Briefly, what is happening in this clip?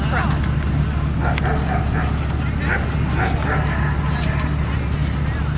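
Outdoor ambience dominated by a steady low rumble of wind on the microphone, with faint distant voices.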